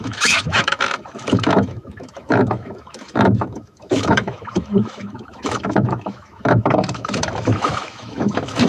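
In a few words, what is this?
boat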